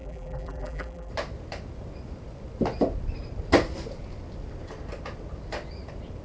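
A few sharp clicks and snaps of airsoft guns being shot and handled, a second or two apart, the loudest about three and a half seconds in.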